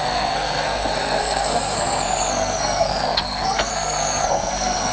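BMW M3 rally car heard from inside the cabin, slowing for a hairpin. A high whine from the drivetrain falls steadily as the revs drop, then jumps back up after two short clicks a little past halfway as the car pulls away again.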